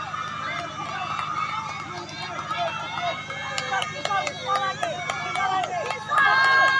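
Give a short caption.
Spectators' voices calling and cheering at once, overlapping throughout.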